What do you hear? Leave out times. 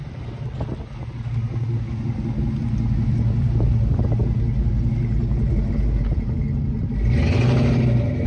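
Car engines running as cars drive past, in several loud stretches that start and stop abruptly. The loudest pass comes late on and cuts off suddenly.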